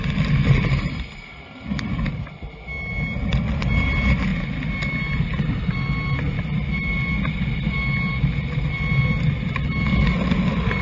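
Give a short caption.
RC scale tractor truck's sound module playing a diesel engine rumble.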